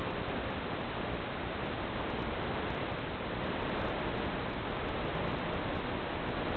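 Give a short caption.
Loud, steady static hiss on the audio of an analog FPV video link, with no speech or distinct events.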